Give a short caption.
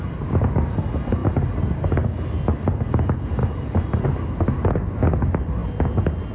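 Fireworks going off.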